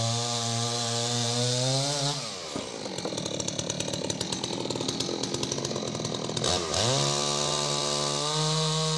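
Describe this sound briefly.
Stihl MS 660-pattern two-stroke chainsaw at full throttle, cutting through a hard-barked palm log.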